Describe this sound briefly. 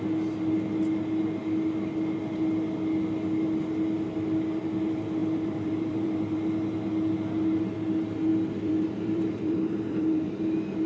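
Boeing 777-200ER's Pratt & Whitney PW4074D engines at idle thrust during taxi, heard inside the cabin: a steady drone with a strong low hum tone and a few fainter higher tones.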